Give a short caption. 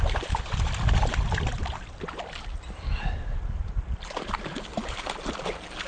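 A hooked rainbow trout splashing and thrashing at the water's surface in two spells.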